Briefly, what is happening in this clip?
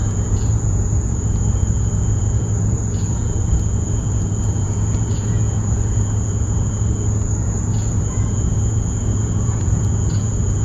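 Night insects trilling: one steady high continuous trill.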